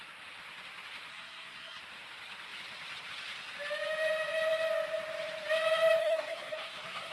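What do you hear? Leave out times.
Bulleid West Country class pacific 21C123 Blackmoor Vale working hard, its steam exhaust hissing steadily.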